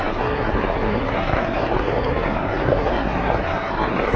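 Torrential rain falling steadily on a city street, a dense even hiss and spatter on wet pavement.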